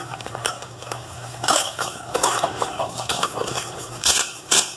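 A metal spoon stirring a wet mix of diced fruit, cucumber and shrimp in a metal bowl, with soft stirring noise and a handful of irregular sharp clinks of the spoon against the bowl.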